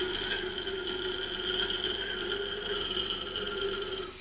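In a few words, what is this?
metal rod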